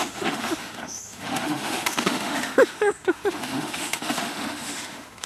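Clattering and clicking of a lawn mower being worked at by hand to start it, with no engine catching.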